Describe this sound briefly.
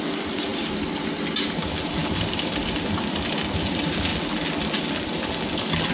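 Diced pancetta sizzling gently in a non-stick skillet as its fat renders, under quick repeated scraping of a block of hard cheese on a rasp grater into a stainless steel bowl.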